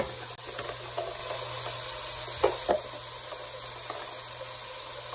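Light knocks and clatters of a plastic cup and toothbrush holder being handled on a bathroom counter, a few scattered taps with the loudest about two and a half seconds in, over a steady faint hiss.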